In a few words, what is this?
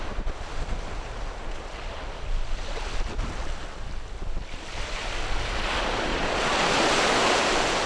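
ocean waves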